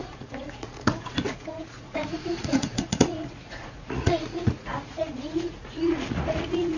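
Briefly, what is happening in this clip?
Small plastic and metal clicks and taps as a bracket is fitted by hand onto a water cooler's pump block.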